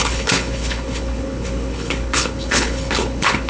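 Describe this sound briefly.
Tarot deck being shuffled by hand: irregular soft slaps and flicks of the cards, coming in little clusters.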